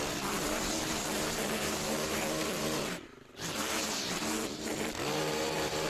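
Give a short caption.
Gas-powered string trimmer running at high revs as it cuts dry, overgrown grass, its engine pitch wavering slightly.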